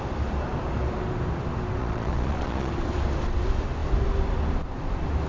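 Wind buffeting a clip-on lapel microphone: a loud, low, rumbling noise that grows stronger over the last couple of seconds.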